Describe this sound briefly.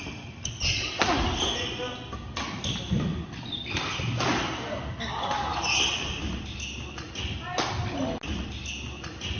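Badminton doubles rally in a large hall: repeated sharp cracks of rackets striking the shuttlecock, irregularly spaced, with players' voices in the background.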